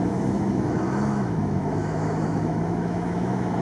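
Off-road car's engine running hard on the course, its pitch rising briefly about a second in, then dropping and holding steady.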